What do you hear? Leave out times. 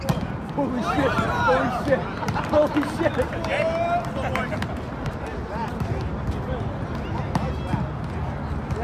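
Volleyball being played on an outdoor asphalt court: occasional sharp thuds of the ball being hit and bouncing, with players and onlookers calling out in two stretches of shouting.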